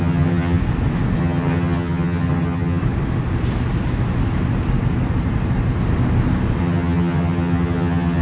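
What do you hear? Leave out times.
Volvo EC300DL crawler excavator's diesel engine running with a steady low rumble as the machine drives slowly down a steel ramp.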